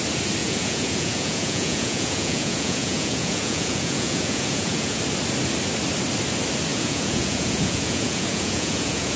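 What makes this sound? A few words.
waterfall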